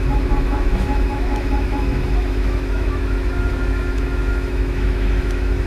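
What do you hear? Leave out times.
Steady low background hum and rumble with a faint steady drone, and a few faint scattered ticks.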